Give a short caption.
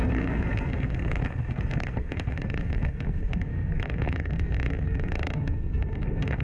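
Polaris RZR XP 1000 side-by-side heard from on board while driving a dirt track, its parallel-twin engine running steadily under way. Frequent short knocks and rattles come through from the rough ground.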